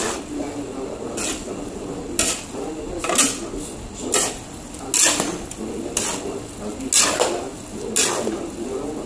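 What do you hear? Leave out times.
Metal spatula striking and scraping a large wok while tossing a full load of fried flat rice noodles.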